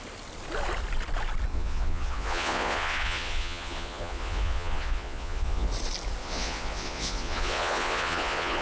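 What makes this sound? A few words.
sea waves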